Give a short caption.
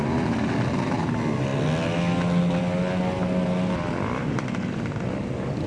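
Several motorcycles riding in a group, their engines running and revving up and down in pitch.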